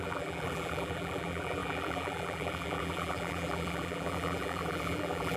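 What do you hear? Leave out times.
Sonalika DI 745 III tractor's three-cylinder diesel engine running steadily under load while driving a rotavator through a flooded field.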